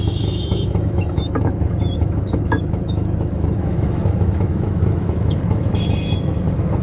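Busy street traffic with a steady rumble. A short vehicle horn toot ends about half a second in and another comes about five and a half seconds in, with scattered light clicks between.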